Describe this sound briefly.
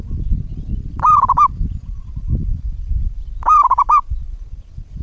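Zebra dove (local perkutut) singing persistently.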